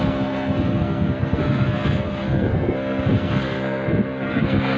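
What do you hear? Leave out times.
A small fishing boat's engine running steadily under way, with wind and water noise.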